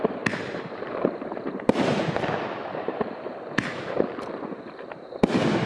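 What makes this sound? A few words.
firework cake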